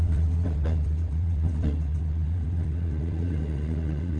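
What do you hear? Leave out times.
Diesel engine of a KiHa 54 railcar running under power, heard from inside the moving train, with a steady low drone.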